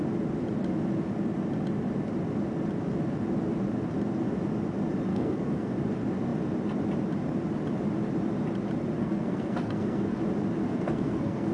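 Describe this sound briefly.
Cabin noise of an Airbus A330-300 climbing after takeoff: the jet engines and rushing air make a steady, unchanging low roar.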